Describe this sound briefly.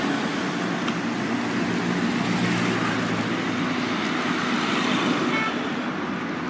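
Road traffic on a city street.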